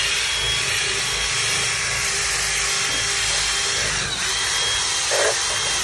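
Cordless drill running steadily with a round bristle scrub brush spinning against a car's door panel, giving a steady scrubbing whir; a brief louder bump about five and a half seconds in.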